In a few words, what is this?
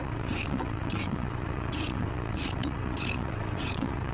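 engine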